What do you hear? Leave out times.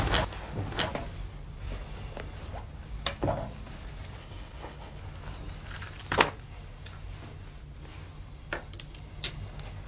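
Drama soundtrack of a quiet office room: papers and folders handled at a table, with scattered small clicks and rustles over a faint steady background hiss.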